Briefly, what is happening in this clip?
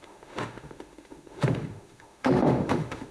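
A Korker Polar Vortex ice fishing boot being worked and pulled apart by hand on a table: scattered scrapes and knocks.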